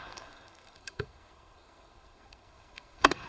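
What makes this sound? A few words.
knife batoning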